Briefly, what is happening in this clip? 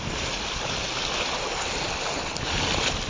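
Wind rumbling on the microphone over the rush of water past an inflatable dinghy under way.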